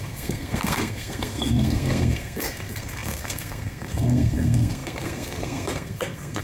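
Nano American bully puppies nursing from their mother: low rumbling grunts or breaths about every two and a half seconds, with a few sharp clicks and smacks between them.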